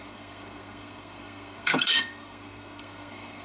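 A brief metallic clatter about halfway through, small metal parts such as screws striking a hard surface, over a steady low electrical hum.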